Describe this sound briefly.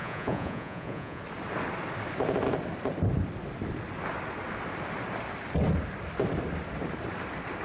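Firework shells bursting: about a dozen deep booms at irregular intervals, some in quick pairs, over a steady rushing background.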